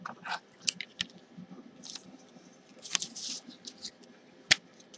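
Trading cards in a clear plastic holder being handled: scattered light clicks and brief rustles, with one sharp click about three-quarters of the way through.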